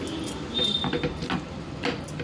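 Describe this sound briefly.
Bangles on the wrist clinking and the wet squish of hands rubbing spice paste into raw rawas fish steaks on a plate.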